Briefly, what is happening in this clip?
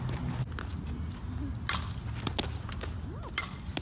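A softball bat strikes a ball with one loud, sharp crack and a brief ring, over a steady low hum.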